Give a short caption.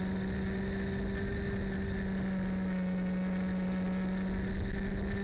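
Two-stroke racing kart engines heard onboard at high revs, with wind rushing over the microphone.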